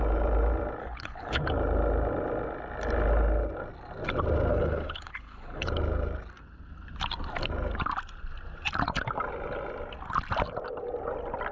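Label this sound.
water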